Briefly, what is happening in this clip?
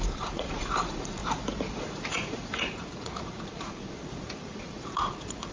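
Wet chalk being bitten and chewed close to the microphone: sharp crunches as pieces are bitten off, with crumbly chewing crunches between them.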